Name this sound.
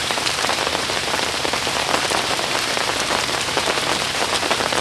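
rain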